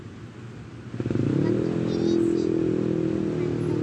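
A motor vehicle engine comes in about a second in, rising in pitch as it speeds up and then running steadily close by.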